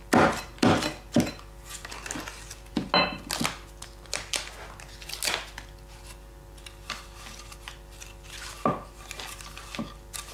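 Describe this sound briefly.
Dry cherry wood being struck with a steel-bladed tool on a wooden chopping stump, roughing out a spoon blank.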